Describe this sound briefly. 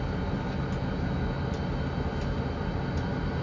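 Diesel-electric locomotives idling, a steady low hum.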